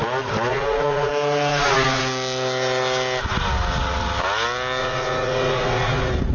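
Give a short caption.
Tuned two-stroke scooter engine revving hard. Its pitch climbs, breaks off and climbs again several times as it accelerates through the gears.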